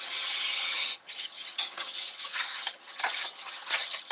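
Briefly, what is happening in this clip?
Sheets of paper being folded and handled by hand: palms rubbing down the folds and paper sliding and rustling on the bench.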